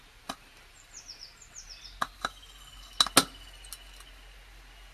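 Sharp little pops and cracks of NaK (liquid sodium–potassium alloy) drops reacting violently with water in a glass beaker, the drops bursting and jumping out of the water. One pop about half a second in, then a quick cluster of several between about two and four seconds in, the loudest near the middle.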